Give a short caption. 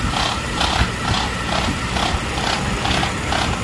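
Small metal-turning lathe running.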